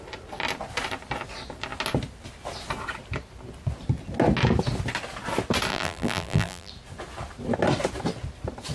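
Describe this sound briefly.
A kitten scuffling on a hard floor as it pounces on and bats a mole, making scattered, irregular sharp knocks, taps and scrapes.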